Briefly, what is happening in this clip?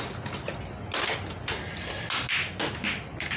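Scattered knocks and clatter of things being handled, over a low steady hum.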